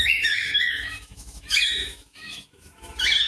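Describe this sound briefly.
Cockatiels squawking in a cage.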